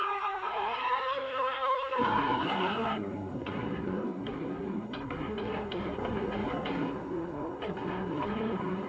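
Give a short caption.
Air-raid siren wailing.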